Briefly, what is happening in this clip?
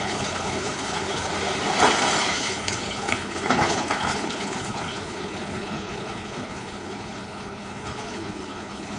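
Heavy diesel engines of a Doosan DX380LC excavator and a Komatsu HM400 articulated dump truck running steadily, with the excavator's hydraulics rising and falling in pitch as it digs, and a few knocks of rock in the bucket.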